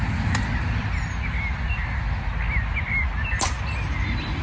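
A single sharp, short crack about three and a half seconds in: a silenced .177 Theoben Rapid MK1 pre-charged air rifle firing a slug from the hide. Small birds chirp faintly over a low wind rumble.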